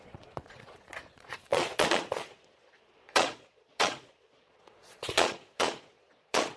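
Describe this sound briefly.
AR-15-style carbine being fired rapidly: about twenty sharp shots, many in quick pairs and short strings, with brief pauses between strings.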